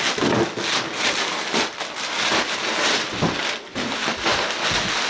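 Clear plastic packaging bag crinkling and rustling in irregular crackles as a folded inflatable ghost is handled and pulled out of it.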